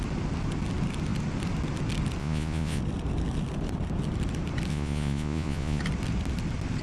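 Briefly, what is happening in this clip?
Steady low rumble of car engine and road noise heard from inside the cabin.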